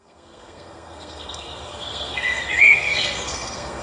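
Birds chirping and calling over a steady background hiss that fades in from silence over the first couple of seconds. The loudest call comes a little under three seconds in.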